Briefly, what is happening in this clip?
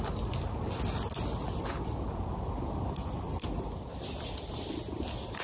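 Snowdrop clumps being pulled apart by hand: scattered small snaps and crackles among the plants and dry leaves, over a low steady rumble.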